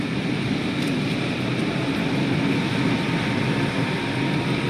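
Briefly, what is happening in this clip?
Steady road and engine noise inside a car's cabin as it drives along a paved road.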